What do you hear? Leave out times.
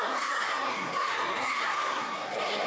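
A cheerleading squad of girls shouting a cheer together in a series of short, high-pitched phrases.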